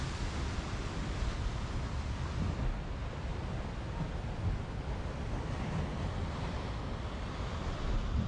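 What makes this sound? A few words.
ocean surf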